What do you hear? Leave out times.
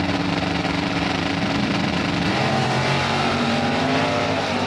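Two drag-racing cars' engines held at steady revs on the starting line.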